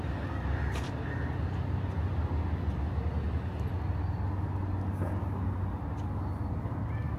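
Steady low engine rumble from motor vehicles, even and unbroken, with a couple of faint ticks.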